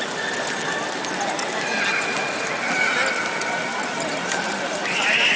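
Footsteps of a group of people walking on hard paving, with voices talking around them.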